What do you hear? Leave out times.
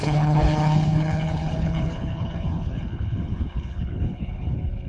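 Toyota Corolla WRC rally car's turbocharged four-cylinder engine at high revs passing at speed.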